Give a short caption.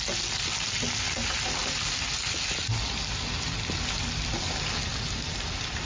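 Pieces of ellakaya fruit sizzling in hot oil in a kadai, being stirred and turned with a slotted metal spatula.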